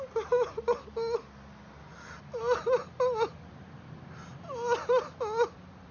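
A man sobbing and wailing in short, wavering cries, coming in four bouts a second or two apart.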